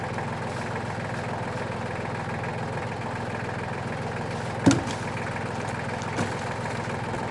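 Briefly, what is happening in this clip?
Compact tractor engine idling steadily, with a few sharp knocks of wood being handled.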